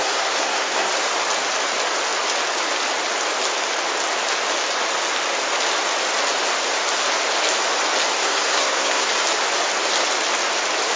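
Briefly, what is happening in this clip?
Heavy rain falling steadily, a dense even hiss with no let-up.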